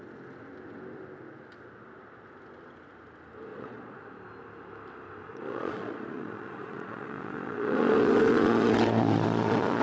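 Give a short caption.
Ford Mustang GT's V8 through a Roush aftermarket exhaust, accelerating hard past.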